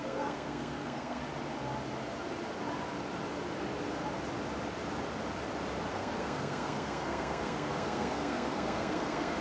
walking on the promenade. sounds of tourists enjoying the day, having food at the restaurants. walking into a passage under the buildings, passing near a window of a kitchen and a huge vent.